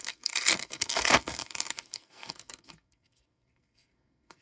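A shiny foil trading-card pack wrapper is torn open and crinkled for about three seconds. After that there is a faint click.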